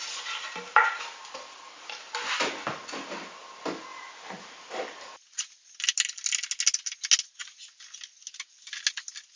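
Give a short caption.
A decorative wooden panel being handled and pressed against a plywood fireplace front: light knocks, taps and rattles of wood on wood.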